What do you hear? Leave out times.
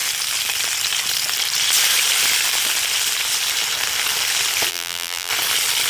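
Masala-coated pomfret fish frying in hot oil in an iron kadai: a steady sizzle with fine crackling.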